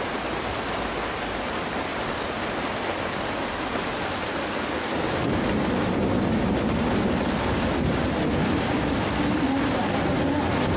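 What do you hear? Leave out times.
Heavy rain falling steadily.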